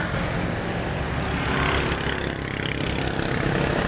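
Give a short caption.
Road traffic heard from a moving bicycle.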